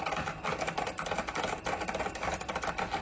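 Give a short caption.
Fast, random typing on a computer keyboard.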